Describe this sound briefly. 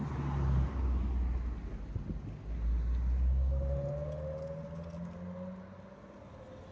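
Road traffic passing close by.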